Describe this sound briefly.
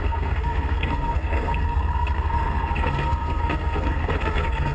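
Off-road kart's engine running steadily under way, with a steady whine and the noise of tyres rolling on a wet gravel track.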